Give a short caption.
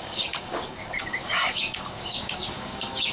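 Kitchen knife peeling the skin off a green mango.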